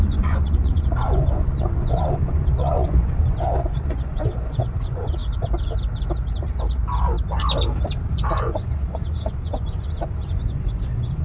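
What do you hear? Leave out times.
Hens clucking in a coop.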